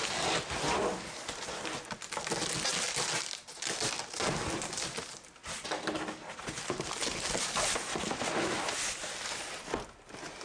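Cardboard box and plastic packaging being handled and pulled apart: steady rustling and crinkling broken by many short knocks and cracks.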